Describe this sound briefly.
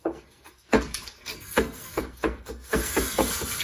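Green papaya being shredded on a handheld grater.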